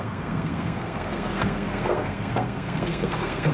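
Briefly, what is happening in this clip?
A fishing boat's engine running with a steady low drone.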